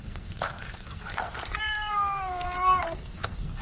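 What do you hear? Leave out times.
Water splashing and dripping in short bursts as hands rinse the catch in a shallow stream.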